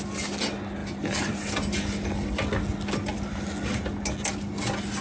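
Light clicks and ticks of suspension parts being fitted by hand at the front knuckle, with two sharp clicks a little over four seconds in, the loudest of them; a faint steady hum runs underneath.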